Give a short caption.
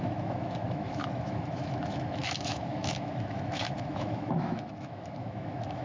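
Foil tape being rubbed down onto a sheet-metal furnace plenum.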